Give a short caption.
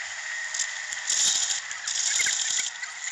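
Steady hiss of air and road noise picked up by a bicycle-mounted camera while riding.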